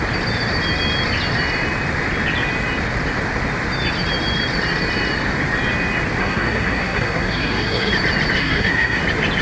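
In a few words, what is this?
bird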